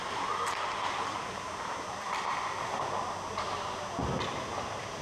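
Ice hockey rink ambience: a steady hubbub of voices and skating, broken by sharp clacks about five times and a low thud about three and a half seconds in.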